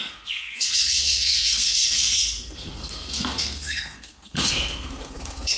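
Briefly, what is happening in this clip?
Agitated small parrots in a breeding cage, a pair shown as angry, calling and flapping their wings, with many sharp clicks and knocks.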